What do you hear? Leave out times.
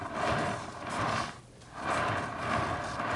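Swivel turntable spinning under a canvas and pushed round by hand again and again.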